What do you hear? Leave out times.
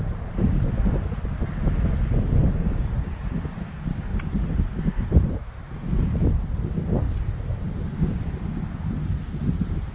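Wind buffeting the microphone: a gusty low rumble that rises and falls throughout.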